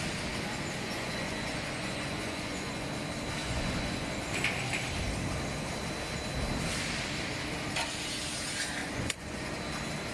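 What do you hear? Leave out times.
Automatic steel-plate shearing and stacking line running: a steady mechanical rumble of the roller conveyor and vacuum-suction gantry stacker handling steel plates, with a thin steady high whine.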